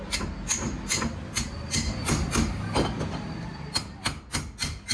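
Sharp metal clicks and taps, irregular, about two or three a second, as metal parts of a hydraulic jack are handled and fitted together.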